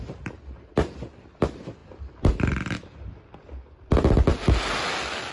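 Aerial fireworks exploding: single sharp bangs about once a second, then a rapid volley of reports about three and a half seconds in, followed by a loud hissing crackle that slowly fades.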